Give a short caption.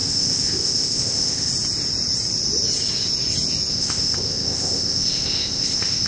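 Amazon rainforest insect chorus: a dense, steady, high-pitched shrill drone of many insects.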